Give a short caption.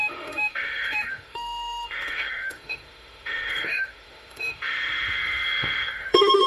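NOAA weather radios receiving an emergency alert: several short bursts of SAME data header tones with a few beeps between them.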